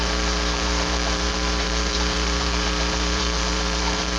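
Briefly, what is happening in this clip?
Steady low electrical mains hum with a faint hiss. It stays the same throughout, with nothing else heard.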